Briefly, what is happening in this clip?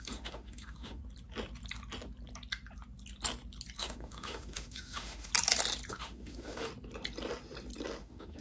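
Tortilla chips of loaded nachos being bitten and chewed: a run of crisp crunches and chewing.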